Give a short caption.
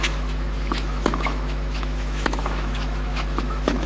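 Tennis ball struck back and forth by rackets in a baseline rally on clay.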